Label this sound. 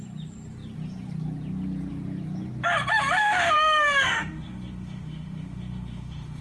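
rooster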